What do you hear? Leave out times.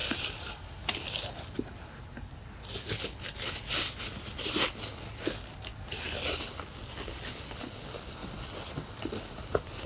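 A macaque chewing and crunching food.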